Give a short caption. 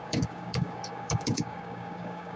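Typing on a Gateway laptop's built-in keyboard: irregular runs of quick key clicks broken by short pauses, over a faint steady hum.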